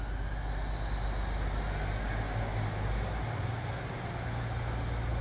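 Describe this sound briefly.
Class 150 Sprinter diesel multiple unit's underfloor diesel engines running steadily as it waits to depart.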